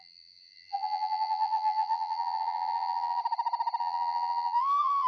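Recorded eastern screech owl calls. The tail of a descending whinny comes first, then a long monotone trill of rapid, even notes lasting nearly four seconds, then another whinny near the end that rises and falls away. A thin, steady high tone sounds behind the calls.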